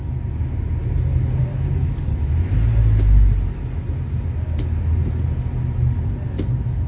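A few sharp, isolated small clicks, the metal tool tip catching on a hair dryer's coiled resistance wire and its mica frame, over a steady low rumble that swells briefly about two and a half seconds in.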